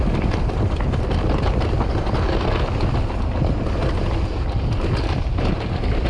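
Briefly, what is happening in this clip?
Mountain bike descending a trail at speed: wind buffeting the microphone over a steady rumble of the ride, with scattered short knocks and rattles from the bike over rough ground.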